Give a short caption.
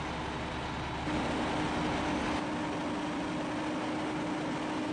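Fire trucks' diesel engines running steadily: a loud, continuous drone with a constant hum.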